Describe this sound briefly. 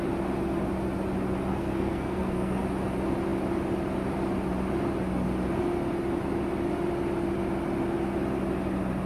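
JCB 3DX Super backhoe loader's diesel engine running steadily with a constant hum, and a higher whine that comes and goes.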